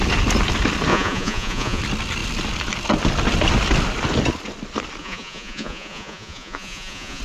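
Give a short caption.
Nukeproof MEGA enduro mountain bike riding down a dirt forest singletrack: tyres rolling over dirt and roots, with the bike rattling and clattering over the bumps and a low wind rumble on the camera's microphone.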